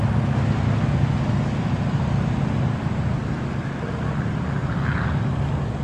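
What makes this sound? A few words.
airplane engine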